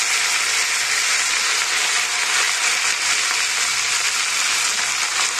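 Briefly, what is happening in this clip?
Freshly washed amaranth greens sizzling loudly in hot mustard oil in a kadhai, a steady hiss from the water on the leaves hitting the oil.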